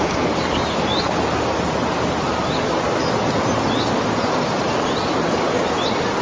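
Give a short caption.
Flies buzzing around at a steady level.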